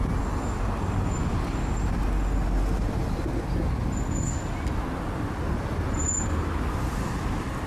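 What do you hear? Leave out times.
Road traffic noise: cars running along a city street, heard from a moving bicycle.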